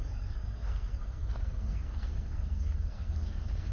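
Footsteps on a dirt trail strewn with dry leaves, a few separate steps, over a steady low rumble.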